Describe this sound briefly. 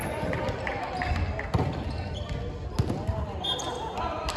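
Indoor volleyball rally in a sports hall: the ball is struck and thuds repeatedly, sneakers squeak briefly on the wooden court, and players call out, all echoing in the hall.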